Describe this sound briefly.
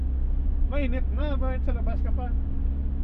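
Steady low rumble of a passenger van's engine and road noise, heard from inside the cabin while it drives.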